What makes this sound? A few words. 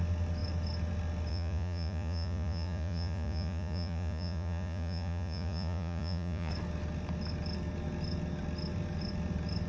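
cricket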